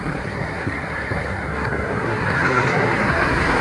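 A motor vehicle engine runs with a low, rapidly pulsing rumble that grows louder in the second half.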